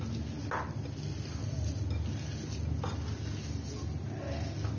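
Hands squishing and kneading mashed boiled potatoes with soaked poha in a ceramic plate, a soft continuous mashing sound. A sharp tap sounds less than a second in, and a fainter one about three seconds in.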